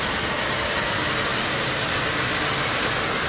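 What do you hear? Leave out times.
Eckert CNC plasma cutting torch cutting a metal sheet: the steady, loud hiss of the plasma arc and its gas jet.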